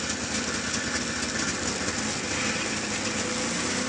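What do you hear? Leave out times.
1976 John Deere 340 Cyclone snowmobile's Kioritz two-stroke engine running after a cold start, its pitch rising and falling as the engine speed changes.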